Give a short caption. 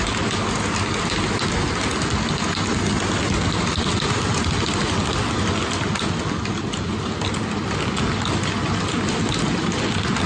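Model freight train rolling along the track, its wagon wheels clicking over rail joints and points above a steady running rumble.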